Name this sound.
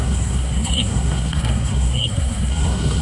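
bird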